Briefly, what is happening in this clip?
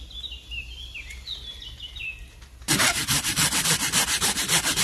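Small birds chirping faintly.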